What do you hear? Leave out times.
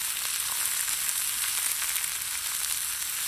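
Steak and corn sizzling steadily in a hot iron frying pan, an even frying hiss with a few faint pops.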